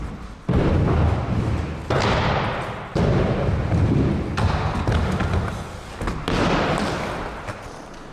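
Inline skate wheels rolling on a concrete floor, with about five hard thuds, each followed by a rolling rumble that fades.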